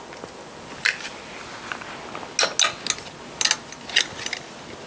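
A handful of light, sharp clicks and taps at irregular intervals, the kind made by hangers and clothes being handled on a rack.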